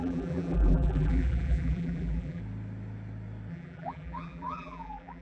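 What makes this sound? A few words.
car engine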